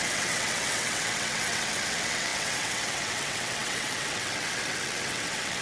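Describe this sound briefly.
Cessna 152's four-cylinder Lycoming engine and propeller droning steadily, heard inside the small cabin with a strong hiss of airflow.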